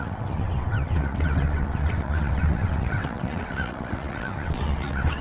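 Birds calling repeatedly in the distance, about two calls a second, over a low rumble of wind on the microphone.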